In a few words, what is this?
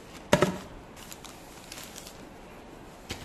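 plastic packaging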